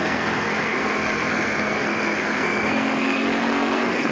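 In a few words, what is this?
ATV engine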